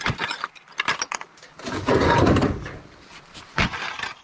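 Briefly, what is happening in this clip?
Roof tiles being handled in and around a plastic trailer box: irregular scraping and rattling, with sharp single clacks and knocks in between.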